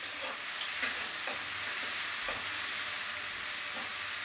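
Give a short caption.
Chopped onion and tomato sizzling in hot oil in a kadai, with a metal ladle stirring through the mix and clicking against the pan now and then.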